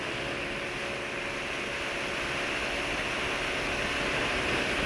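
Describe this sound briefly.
Wind rushing over the microphone of a scooter at high speed, with the scooter's engine drone faintly underneath. The rush grows louder as the scooter accelerates toward 100 km/h, holds.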